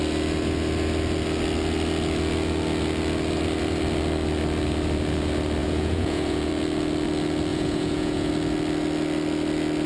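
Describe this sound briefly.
Paramotor engine and propeller running steadily under power.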